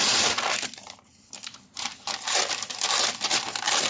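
Sheets of collage paper rustling and crinkling as they are handled: a longer burst at the start, a short pause, then irregular bits of rustling.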